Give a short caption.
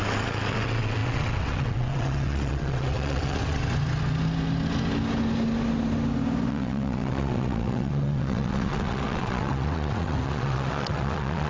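Road traffic: several cars and trucks accelerating and driving past, their engine notes rising and falling as they speed up and go by.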